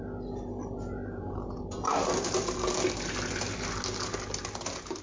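Partly cooked rice and its hot cooking water being poured from a pot into a perforated metal colander, the water splashing and draining through the holes. The pouring starts about two seconds in, after a faint steady hum, and stops just before the end.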